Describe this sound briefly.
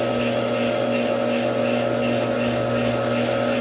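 Grizzly G0462 variable-speed wood lathe running steadily at 540 rpm, turning a foam blank being sanded.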